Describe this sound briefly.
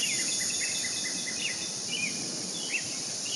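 Steady high-pitched drone of an insect chorus, with scattered chirps over it throughout.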